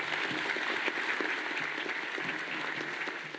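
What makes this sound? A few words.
applause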